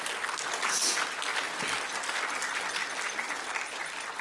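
Audience applauding, a steady clapping.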